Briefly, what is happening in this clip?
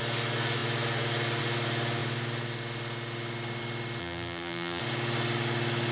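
Tormach 770 CNC mill spindle running a 1/8-inch carbide end mill through a slot in 304 stainless steel: a steady hum with a few overtones, under the loud, even hiss of a Fogbuster air-mist coolant spray aimed at the cut.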